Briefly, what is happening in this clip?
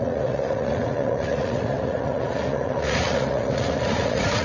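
Portable concrete mixer running steadily, its small engine droning as the drum turns a batch of wet concrete.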